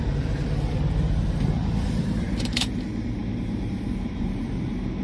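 Caterpillar diesel engine of a semi truck idling steadily, with two sharp clicks, one about halfway through and a louder one near the end.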